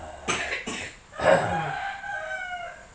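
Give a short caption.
A man coughing.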